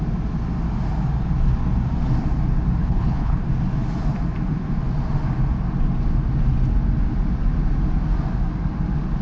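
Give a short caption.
Car being driven: a steady low rumble of engine and tyre noise.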